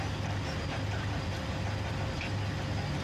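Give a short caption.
Steady low hum of heavy machinery running, with a faint steady whine above it and a few light ticks.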